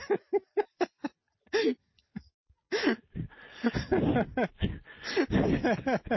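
People laughing in short repeated bursts, with more than one voice laughing together about halfway through.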